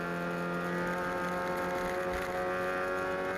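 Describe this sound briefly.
Competition car's engine heard from inside the cabin, running hard under acceleration.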